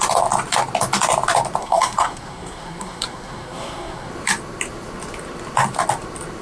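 Fast typing on a laptop keyboard for about three seconds, then a few scattered keystrokes.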